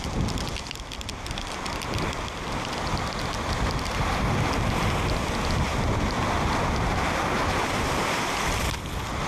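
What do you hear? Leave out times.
Storm waves breaking and washing over a rock shoreline, with strong wind buffeting the microphone in gusts and a few brief lulls.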